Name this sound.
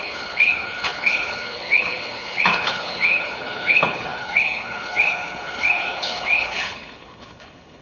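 scissor lift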